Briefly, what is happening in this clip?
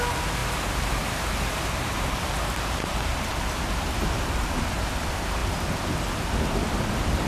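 Steady rain falling, with low rumbles of thunder.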